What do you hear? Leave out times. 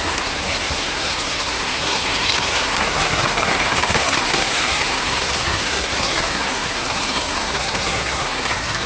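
LEGO 9V train, the Santa Fe Super Chief, running on its plastic track: a steady rattling rumble of the wheels and the 9V motor, heard close up from a camera riding with the train.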